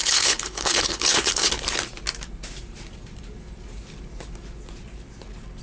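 Foil trading-card pack wrapper crinkling and tearing as it is ripped open by hand, in loud bursts over about the first two seconds.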